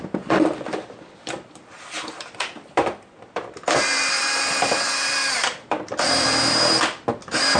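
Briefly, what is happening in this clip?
A small electric screwdriver runs in three short spells, backing screws out of the bottom panel of an Acer 7720 laptop. Around them come sharp clicks and knocks of the laptop's plastic case and metal parts being handled.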